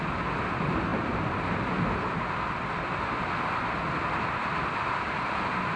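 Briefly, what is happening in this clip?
Steady rain hiss with low rolling thunder beneath it.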